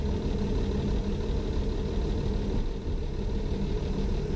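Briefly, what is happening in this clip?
Railbus under way on the line: a steady drone from its diesel engine and running gear.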